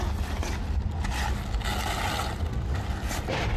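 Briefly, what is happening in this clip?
Knife cutting through crisp lettuce stalks at the base of the heads, with leaves rustling and crunching as they are handled.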